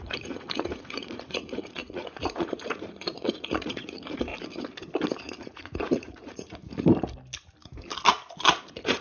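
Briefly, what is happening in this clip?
Close-miked chewing of cold spicy bibim noodles and raw beef yukhoe, a steady run of small wet mouth clicks.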